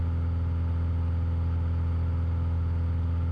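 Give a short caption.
Cessna 172's piston engine and propeller droning steadily at a constant pitch in cruise flight.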